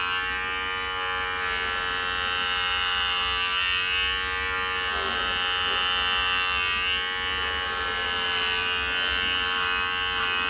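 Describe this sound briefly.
Electric hair clippers buzzing steadily as they shave a head down close to the scalp, the tone wavering a little as the blade is moved over the head.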